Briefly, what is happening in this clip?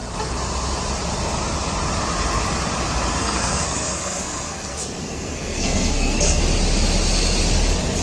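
Diesel trucks passing one after another, among them Mitsubishi Canter light trucks and a tractor-trailer.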